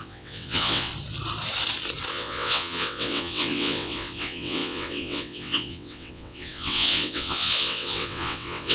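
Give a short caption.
Flaky, fluffy frozen ice being bitten and chewed close to the microphone: bursts of crisp crunching that come and go over and over.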